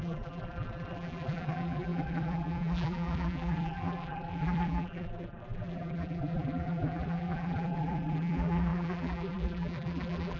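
Onboard sound of an electric indoor go-kart at speed: a steady low rumble of tyres and running gear under a thin motor whine. The whine rises in pitch twice as the kart accelerates, cutting off abruptly in between.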